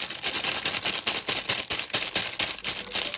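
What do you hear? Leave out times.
Plastic salad bag crinkling and crackling as it is shaken upside down to empty the leaves into a bowl, a dense, unbroken run of sharp crackles.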